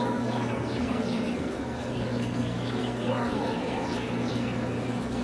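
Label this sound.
bird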